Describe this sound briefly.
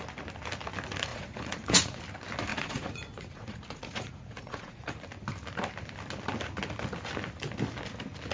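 Puppy eating dry kibble from a stainless steel bowl: rapid, irregular crunching and pieces of kibble clicking and rattling against the metal as its paws shift in the bowl.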